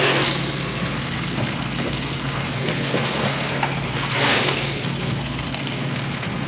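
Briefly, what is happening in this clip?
Water running and trickling as a rug is washed, over a steady machine hum.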